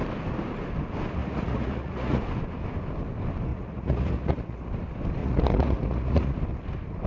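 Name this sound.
wind noise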